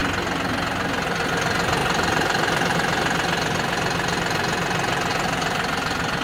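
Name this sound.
tractor engine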